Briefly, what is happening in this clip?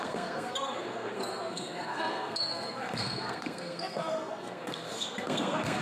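Basketball game in a gym.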